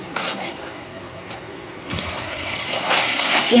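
Spatula stirring thick gravy, just thickened with cornflour slurry, in a nonstick kadhai: soft scraping, faint at first and louder from about two seconds in.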